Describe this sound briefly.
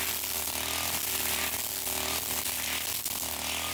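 Husqvarna 542RBS two-stroke backpack brush cutter running hard, its trimmer line slashing through thick grass.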